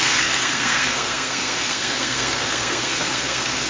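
Strip steaks sizzling in a skillet of hot grease: a steady hiss.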